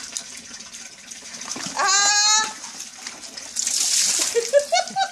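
A wet cat being bathed lets out one long, loud yowl about one and a half seconds in. Near the end water is poured over it from a bowl and splashes.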